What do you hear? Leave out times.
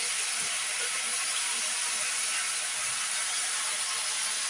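Steady sizzle of food frying in a pan.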